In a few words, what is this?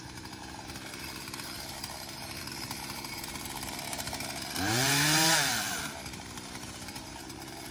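chainsaw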